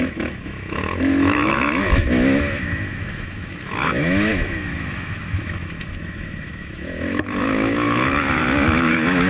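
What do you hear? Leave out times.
Motocross bike engine heard up close, revving hard and dropping back over and over as the rider accelerates, shifts and brakes around the track.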